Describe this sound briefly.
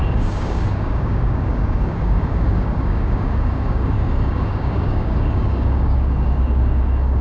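Slow, jammed city traffic beside a bus.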